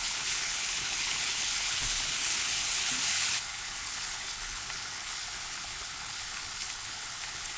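Thin beef slices sizzling steadily on an oiled cast-iron pan, searing fast. The sizzle drops suddenly to a softer level about three and a half seconds in.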